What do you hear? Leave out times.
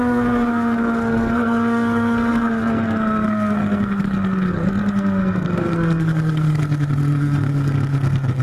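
Suzuki GSX-R1000 K2 inline-four sport bike engine heard from the bike at track speed, with wind rush.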